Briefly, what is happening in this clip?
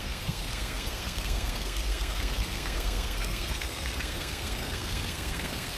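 Water pouring steadily from stone dragon-head spouts into a pond, a continuous splashing, with a low rumble underneath.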